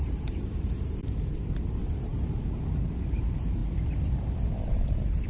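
Wind rumbling on the microphone, with a few faint clicks and rustles as the bundle of glue-coated sticks is handled in the grass, and a louder bump about four and a half seconds in.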